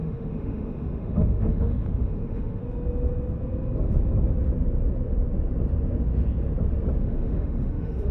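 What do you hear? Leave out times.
Alstom Citadis tram of the Paris T3a line running on its rails.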